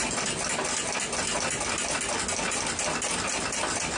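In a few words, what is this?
clock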